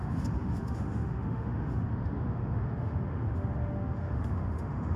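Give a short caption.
Steady low outdoor background rumble with a few faint, light ticks.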